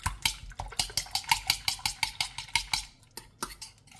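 Metal fork beating eggs with coconut milk in a stainless steel frying pan, its tines clicking rapidly against the pan. The clicking thins out and grows quieter about three seconds in.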